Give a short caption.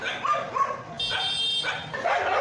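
Several street dogs barking and yelping over one another in a standoff.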